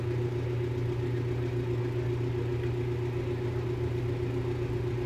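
A steady low mechanical hum that does not change.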